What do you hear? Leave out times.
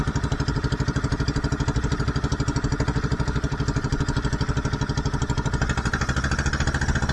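Engine of an outrigger fishing boat (bangka) running steadily under way.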